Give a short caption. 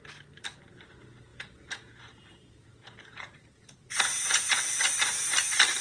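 Small LEGO machine driven by an electric motor, its plastic gears and linkages running with a rapid clattering rattle.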